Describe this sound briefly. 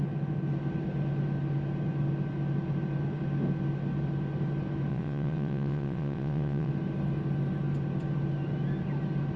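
Cabin noise of an Airbus A319 airliner taxiing: a steady hum from its engines and air systems, with several steady tones and no change in level.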